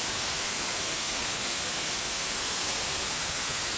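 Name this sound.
static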